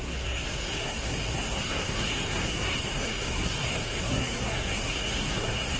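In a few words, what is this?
security camera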